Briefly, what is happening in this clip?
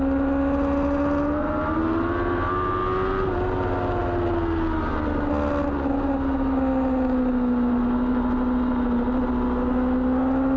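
Kawasaki ZX-10R's inline-four engine running at high revs on track, its pitch rising and falling gently with the throttle through corners, over low wind buffeting on the microphone.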